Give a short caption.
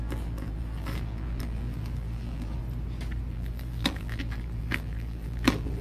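Light metallic clicks and taps of a small screwdriver working the feed dog screws of a Juki DDL-5550N industrial sewing machine.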